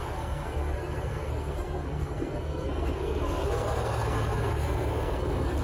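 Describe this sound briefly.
V/Line VLocity diesel multiple unit pulling out and passing close by.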